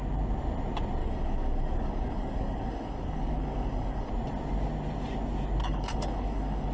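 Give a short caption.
Car driving, heard from inside the cabin: steady engine and road noise.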